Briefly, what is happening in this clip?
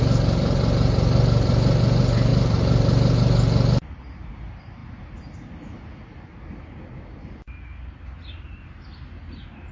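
A motor vehicle engine running steadily, its pitch rising and falling briefly several times as if revved.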